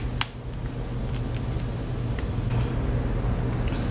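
Hands handling clip-in hair extensions and pulling off the ties that hold them: a few small, scattered clicks and rustles over a steady low hum.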